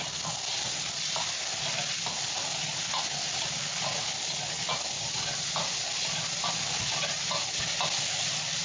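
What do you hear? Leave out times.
Egg and rice frying in a hot rotating wok.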